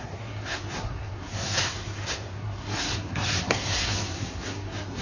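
A hand mixing and squeezing wet chapati dough in a plastic bowl: soft, irregular squishing and rubbing sounds, with a steady low hum beneath.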